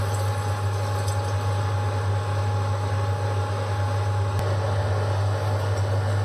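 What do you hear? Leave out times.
A steady low machine hum with a rushing noise over it, like a motor or pump running, with a few faint clicks.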